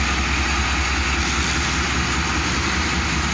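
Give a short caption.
ZCU-30 class (GE U30C) diesel-electric locomotive running close by: a loud, steady diesel rumble with a deep throb that carries through without a break.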